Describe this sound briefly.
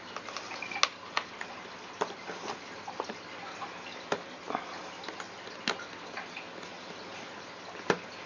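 Irregular small clicks and taps of insulated crimp connectors and wires being handled and pressed onto switch terminals in a plastic tackle box lid.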